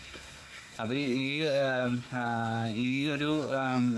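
Mostly a man's voice in long, drawn-out syllables. Under it, and alone for about the first second, a faint steady trickle of water in the bell-siphon grow bed.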